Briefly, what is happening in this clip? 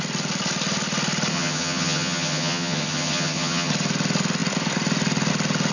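Auto-feed wood chunker running, its engine going steadily with the cutter disc turning, a constant mechanical hum and rattle with no distinct chopping strikes.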